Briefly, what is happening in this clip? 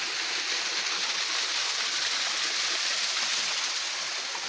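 A small forest stream splashing over rocks and a little waterfall, with a steady rush of water.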